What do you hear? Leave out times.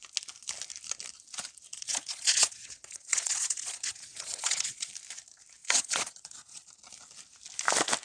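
Plastic wrapper of a DAS modelling-clay pack crinkling and tearing as it is ripped open and peeled back.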